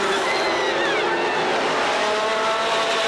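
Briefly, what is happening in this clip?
Several Super Late Model stock cars running at racing speed, their V8 engines loud and steady.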